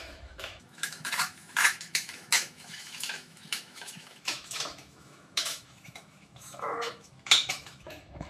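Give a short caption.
A phone case and its packaging being unpacked and handled: irregular sharp clicks and taps of hard plastic, with a few short rustles.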